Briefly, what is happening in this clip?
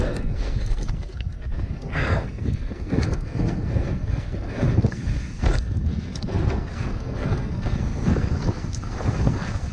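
Devinci Spartan enduro mountain bike descending fast over loose rock and gravel: tyres crunching, and the bike rattling with many short knocks over the bumps, under steady wind noise on the microphone.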